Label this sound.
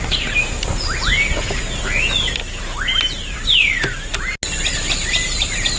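birds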